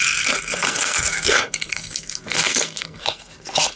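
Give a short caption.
Packaging being handled by hand, with crinkling and tearing sounds and many small clicks.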